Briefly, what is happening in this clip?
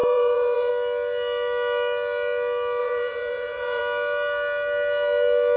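Klaxon Signals GP8 (General Purpose 8) warning siren sounding the Alert signal. It winds up fast.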